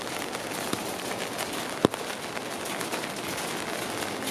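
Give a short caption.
Steady rain falling on street surfaces, an even hiss broken by a few sharp ticks.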